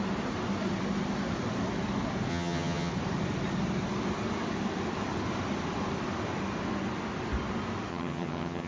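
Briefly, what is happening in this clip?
Steady city street traffic noise with a low, even engine hum.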